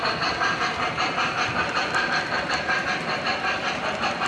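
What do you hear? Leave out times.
MTH model train rolling past: a steady rolling rumble with a rhythmic clicking beat, slowly fading as the train moves away.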